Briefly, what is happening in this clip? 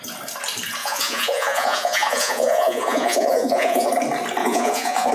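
Small clicks and clinks of eating and dishes.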